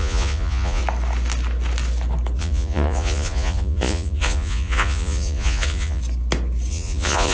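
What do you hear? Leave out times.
Hands crushing and crumbling soft dyed gym chalk: a steady crunchy crackle and powdery rustle with scattered sharper cracks.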